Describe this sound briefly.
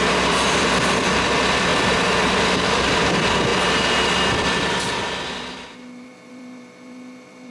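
Aerial ladder fire truck's diesel engine running steadily with the ladder raised, a loud dense drone.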